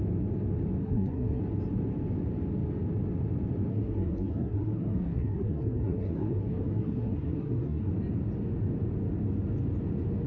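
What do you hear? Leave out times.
Airbus A320 cabin noise from a window seat over the wing during descent: a steady drone of engines and airflow.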